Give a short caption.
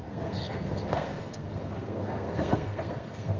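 Indistinct murmur of many voices talking at once, with no clear words and no instruments playing.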